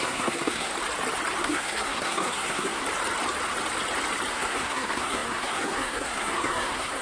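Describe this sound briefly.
A river or stream running, a steady rush of water with a lot of splashing hiss.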